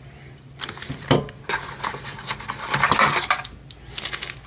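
Plastic packaging crinkling and crackling as it is handled and torn open, a run of sharp clicks and rustles starting about half a second in and loudest around two and a half seconds in.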